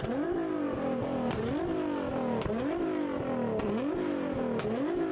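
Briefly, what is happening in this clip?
A car pulling away with its engine climbing steadily in pitch.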